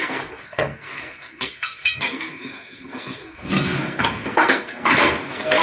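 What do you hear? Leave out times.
Irregular knocks and metallic clinks of hand work on a kitchen cabinet: a cordless drill set down on a tiled floor and a laminated drawer front being handled and fitted, with no drill running.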